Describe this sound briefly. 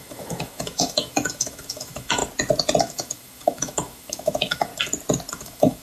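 Typing on a computer keyboard: faint, irregular keystrokes in quick runs with short pauses between words.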